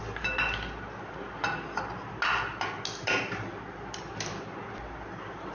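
Handling of an aluminium pressure cooker lid and its handle: about eight sharp clicks and knocks, irregularly spaced, the loudest about two and a half seconds in.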